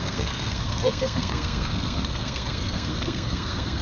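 Steady outdoor noise with a low rumble, and faint distant voices of people swimming and kayaking on the river.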